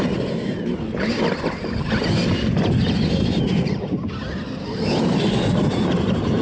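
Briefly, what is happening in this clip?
R/C monster trucks launching off the line and racing on dirt.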